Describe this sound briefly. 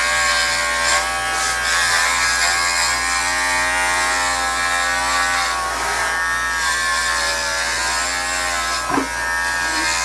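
Cordless electric dog clippers running steadily as they cut through a dog's coat: an even motor hum that wavers slightly in pitch.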